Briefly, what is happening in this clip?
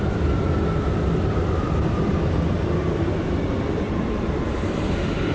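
R179 subway car running and slowing into a station: a steady rumble of wheels on rail, a faint whine falling in pitch as the train slows, and faint high squealing tones as it comes to a stop.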